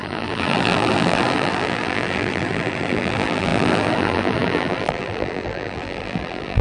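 Ocean surf washing and breaking in the shallows, rising and falling in swells, with wind buffeting the microphone. Near the end come a couple of loud thumps, then the sound cuts out for a moment.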